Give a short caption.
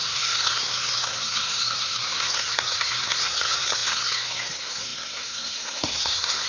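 Beef chuck roast searing in hot oil in a heavy pot: steady sizzling and crackling over a low steady hum.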